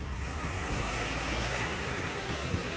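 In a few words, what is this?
wheel loader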